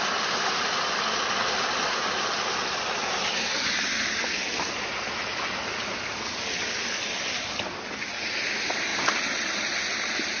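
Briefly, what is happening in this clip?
Small waterfall running as it starts to freeze up, icicles hanging over it: a steady rush of falling water.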